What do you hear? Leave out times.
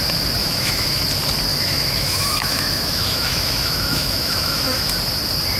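Steady high-pitched drone of insects, holding one pitch, with occasional faint short calls and a few soft clicks or rustles.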